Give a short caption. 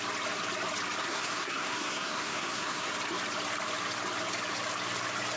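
Water splashing and trickling steadily in a tilapia tank, with a steady low hum underneath.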